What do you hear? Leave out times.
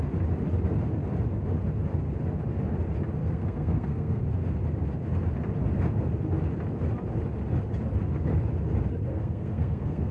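Motor Rail "Wolf" narrow-gauge locomotive running with its short train, a steady engine and wheels-on-rail rumble.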